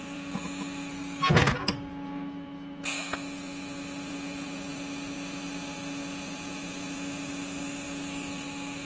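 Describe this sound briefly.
TIG welder humming steadily.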